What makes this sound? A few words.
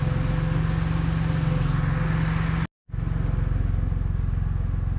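engine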